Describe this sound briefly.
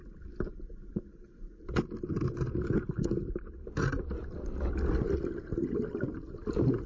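River water gurgling and rushing with a deep rumble, broken by scattered knocks and scrapes.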